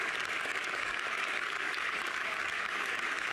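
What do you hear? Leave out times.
A large outdoor crowd applauding steadily, the clapping taking over from the crowd's singing in the first moment.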